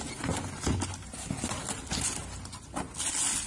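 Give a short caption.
Unboxing handling noise: taps and scrapes as a cardboard box is turned and its white inner box slid out and opened.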